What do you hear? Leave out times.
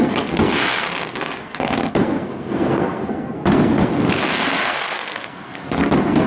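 An aerial fireworks display.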